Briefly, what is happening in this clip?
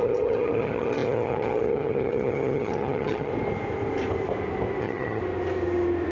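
Seibu 2000 series electric train heard from inside the car: steady running noise and motor whine with a few clacks from the rails.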